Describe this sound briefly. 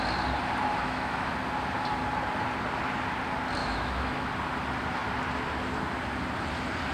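Steady outdoor rumble of road traffic and a running diesel engine, with a constant low hum.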